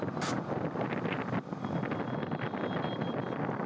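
Wind rushing over a rider's microphone on a moving two-wheeler in traffic, with engine and road noise beneath. It is steady throughout, with a brief hiss about half a second in.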